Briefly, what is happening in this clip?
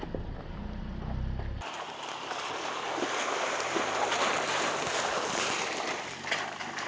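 Ford Bronco Everglades driving a wet rocky trail: tyres crunching and splashing over rock, gravel and puddles, with many sharp clicks.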